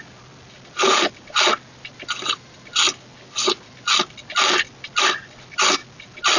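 Fabric scissors snipping through cloth, a dozen or so short faint snips at about two a second, trimming the end of the blouse's neck-binding strip.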